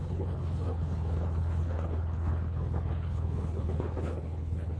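A motor engine running steadily at a constant low pitch, a loud drone.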